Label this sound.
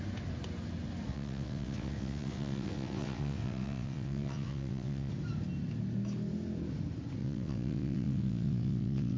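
motorcycle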